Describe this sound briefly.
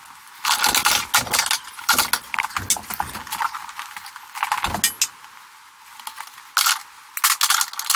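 Sheathed electrical cables and wires being handled and worked into a metal breaker panel: irregular rustling, scraping and sharp metallic clicks and rattles.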